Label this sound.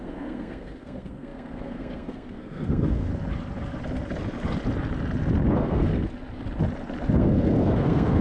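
wind noise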